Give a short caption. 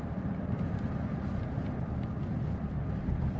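Steady low rumble of road and tyre noise heard inside a car's cabin, driving on a wet highway in the rain.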